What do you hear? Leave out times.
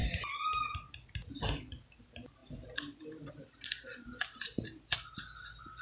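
Scattered light clicks and taps of plastic Lego bricks.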